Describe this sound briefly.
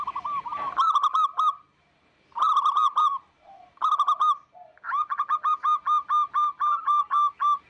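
Zebra dove (perkutut) singing.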